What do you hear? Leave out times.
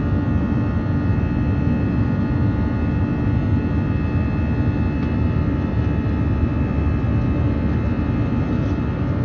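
Airbus A321's CFM56 turbofan engines heard from inside the cabin during climb-out: a loud, steady rumble with a buzz of several steady tones over it, the CFM buzz.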